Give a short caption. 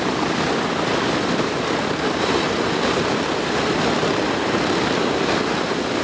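A B-17G Flying Fortress's four Wright R-1820 Cyclone radial engines running steadily on the ground, propellers turning.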